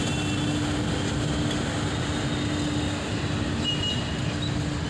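Passenger coaches of a slow train, about 30 km/h, rolling past on the track, their wheels making a steady running noise on the rails.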